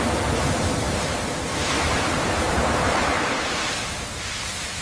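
Pressure washer jet spraying water onto rusted metal: a steady rushing hiss that eases slightly a little before four and a half seconds in.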